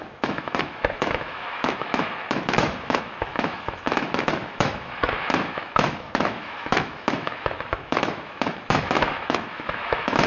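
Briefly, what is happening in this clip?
Aerial fireworks display.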